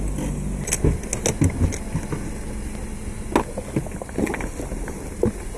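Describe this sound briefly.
A taxi's engine running as the car moves off.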